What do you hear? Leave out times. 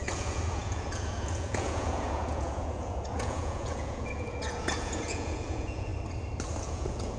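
Badminton rackets hitting shuttlecocks on several courts in a large hall: sharp, echoing hits at irregular intervals, with short high shoe squeaks on the court mats and a steady low hum.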